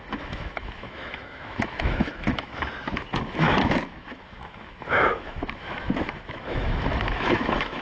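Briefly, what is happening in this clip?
KTM 200 XC-W single-cylinder two-stroke dirt bike engine running at low revs while picking its way over rough, rocky trail.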